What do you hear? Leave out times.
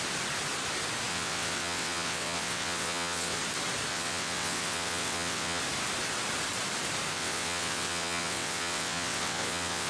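Steady rush of flowing water, an even hiss that does not change in level.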